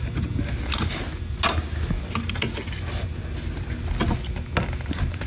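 Small metallic clicks as a steel coil lock spring is hooked onto the bolts of a rocker recliner mechanism, with a few sharp clicks roughly a second apart, over a faint low hum.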